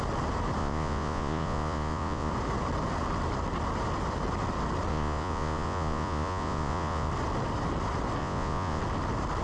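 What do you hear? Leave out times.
Cessna 172 engine and propeller running steadily in flight, heard as an even, unchanging noise mixed with rushing air.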